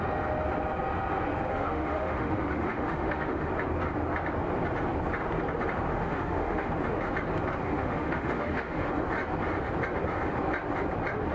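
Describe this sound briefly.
Seibu 9000-series electric train heard from on board, its VVVF inverter and traction motors whining in several tones that rise steadily in pitch as it accelerates.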